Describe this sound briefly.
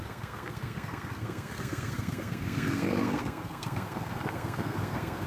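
Motorcycle on the move: engine running under a steady wash of wind and road noise.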